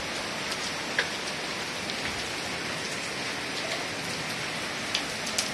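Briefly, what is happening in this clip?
Heavy rain falling in a steady, even hiss, with a few sharp ticks scattered through it.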